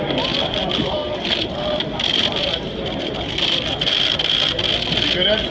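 Chatter of a crowded room: many voices talking at once with no clear words, and a few short clicks.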